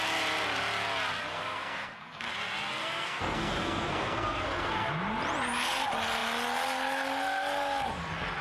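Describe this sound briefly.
Drift cars mid-slide: engines revving up and down with the throttle while the tyres squeal and skid.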